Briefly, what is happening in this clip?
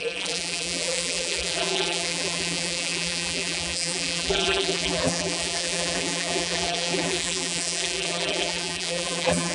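Steam locomotives standing in steam, hissing steadily, with scattered sharp metallic clinks and knocks.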